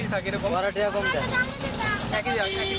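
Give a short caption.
A woman talking, over a steady low rumble of outdoor market and traffic noise.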